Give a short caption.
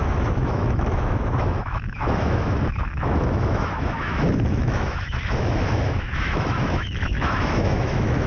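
Wind buffeting on the rider's camera microphone while kite landboarding.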